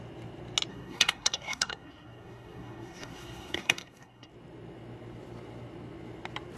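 Light metallic clicks and clinks in a few short clusters, about half a second in, near the middle and again near the end, from hand tools and parts being handled in a car's engine bay. A steady low hum runs underneath.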